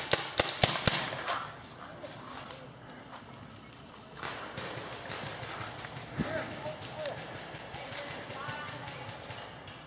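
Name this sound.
paintball gun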